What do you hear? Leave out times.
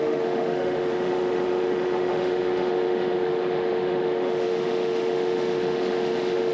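Airport baggage X-ray scanner and its conveyor belt giving off a steady electric hum at one unchanging pitch while boxed luggage is fed through for screening.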